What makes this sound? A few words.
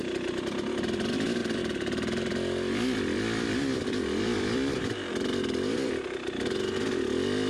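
dirt bike engine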